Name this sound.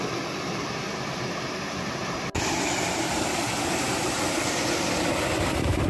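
waterfall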